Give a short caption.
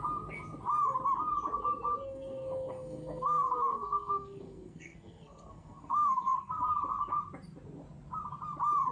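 Zebra dove (local Javanese perkutut) cooing.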